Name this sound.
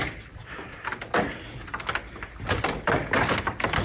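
knocks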